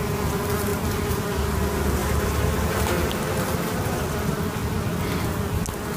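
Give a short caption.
Honeybees buzzing around a blossoming tree: a faint, steady hum that wavers and drifts in pitch as bees come and go, with a couple of brief ticks.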